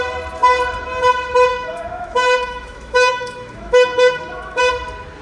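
Car horn sounding a run of short, single-pitched blasts, mostly in quick pairs, repeated all through: rhythmic celebratory honking for a football win.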